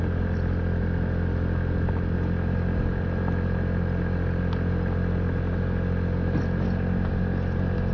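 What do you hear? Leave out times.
Honda Ruckus scooter's 49 cc four-stroke single-cylinder engine running under way on a gravel road.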